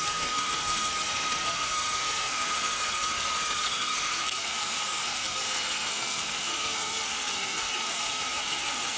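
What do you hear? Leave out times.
Horizontal band sawmill running.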